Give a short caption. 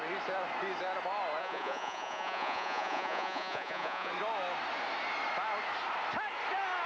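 Stadium crowd noise.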